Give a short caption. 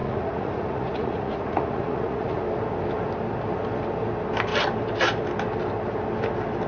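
Cardboard box and packaging rubbing and scraping as the metal-and-plastic clamp parts are slid out by hand.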